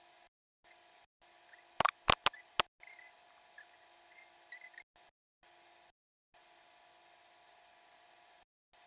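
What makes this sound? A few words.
earrings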